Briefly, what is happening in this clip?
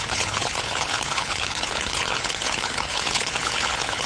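Steady spring rain falling: an even hiss made of many fine, close drops ticking.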